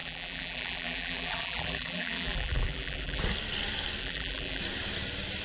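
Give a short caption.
Rally car approaching at speed and passing close by.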